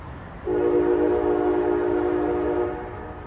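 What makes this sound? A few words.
train horn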